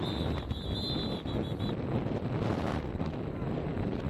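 Wind buffeting the camcorder's microphone, a steady low rumble. A faint, high trilling tone pulses about six times a second during the first two seconds.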